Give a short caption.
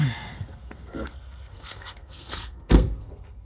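Handling noise of a person getting out of a car and walking off.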